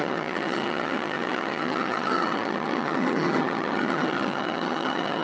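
Steady running noise of a JR East E233-series electric commuter train, heard inside its motor car (MoHa E232): steel wheels on the rails and the running gear at speed.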